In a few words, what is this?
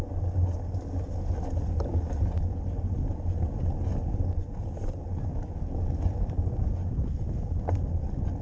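wind noise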